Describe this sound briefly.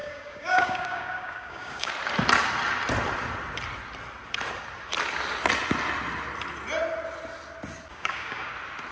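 Hockey pucks struck and deflected, cracking off sticks, goalie pads and the boards again and again, each knock ringing in the rink, with voices calling in the background.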